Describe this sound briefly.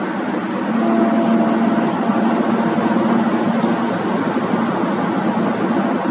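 Steady road noise of a car driving at highway speed, heard from inside the cabin.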